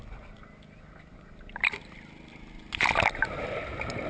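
Muffled underwater sound of a swimming pool heard through a submerged action camera, with a single sharp knock about two seconds in. About three seconds in comes a short burst of splashing as the water surface is broken, then water sloshing against the camera at the waterline.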